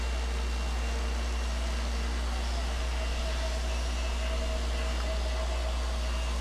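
A steady low engine-like hum, unchanging throughout, with a few faint steady tones above it.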